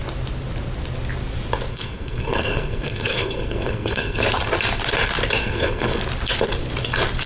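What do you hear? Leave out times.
Close-miked eating: irregular crisp crunches, clicks and wet chewing as a person bites and chews food.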